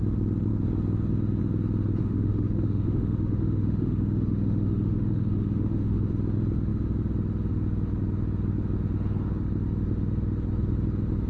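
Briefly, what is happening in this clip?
Triumph Scrambler 900 parallel-twin with an aftermarket Arrow exhaust, cruising at a steady engine speed.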